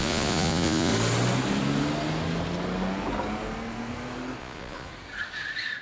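Mercedes-Benz saloon pulling away from the kerb and accelerating, its engine note rising steadily over tyre and road noise, then fading as it drives off. There is a short high squeak near the end, and then the sound cuts off suddenly.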